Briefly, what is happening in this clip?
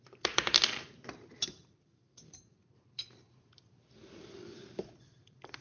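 Scattered light knocks and clinks as a small ceramic ramekin of popcorn and miniature wooden furniture are handled and set down.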